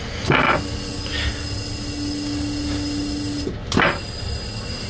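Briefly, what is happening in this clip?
Skytron 3602 surgical table's hydraulic pump system running as the table is driven up and down.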